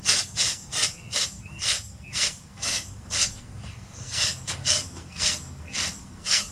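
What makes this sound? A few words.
powder coating gun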